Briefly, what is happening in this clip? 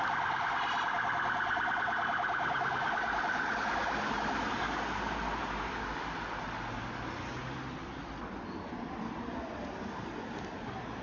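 UK police car sirens sounding as marked police cars drive through traffic.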